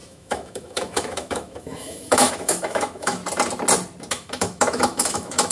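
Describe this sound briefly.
Ratchet wrench clicking in quick runs as the 10 mm bolts holding the plastic recoil starter housing of a Kawasaki mower engine are undone, with bolts and housing clattering; a louder clatter comes late on as the housing is handled.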